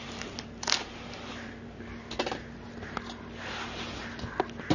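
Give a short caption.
Tape and paper scraps rustling and crinkling, with scattered small taps and clicks of plastic toy animals being handled and set down. A faint steady hum runs underneath.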